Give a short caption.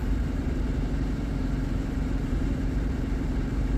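Low rumble of an Isuzu Panther's engine and tyres heard from inside the cabin while creeping in heavy toll-road traffic.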